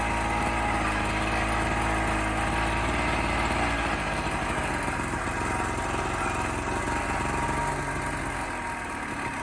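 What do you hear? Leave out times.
Agzat Terra Vari two-wheel walking tractor's engine running hard at top speed.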